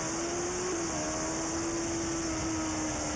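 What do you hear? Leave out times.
OMS 2000M single-seater hillclimb car's engine under full racing load, heard onboard. Its pitch climbs with the revs to about 11,000 rpm and drops back at each gear change.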